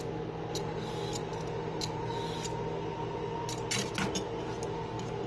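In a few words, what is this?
vegetable peeler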